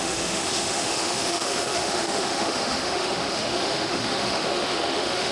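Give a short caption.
A live-steam garden-scale locomotive running with a train of passenger cars, giving a steady hiss and running noise of wheels on track.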